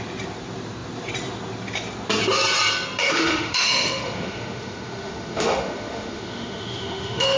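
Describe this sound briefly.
Stainless-steel kitchen vessels clanking as they are handled and set down.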